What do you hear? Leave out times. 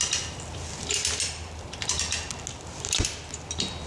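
Hand-cranked cable winch ratcheting as its handle is worked.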